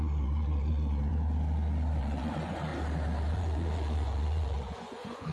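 Passenger train coaches rolling past at speed, a loud steady rumble of wheels on the track. The deep part of the rumble drops away about four and a half seconds in.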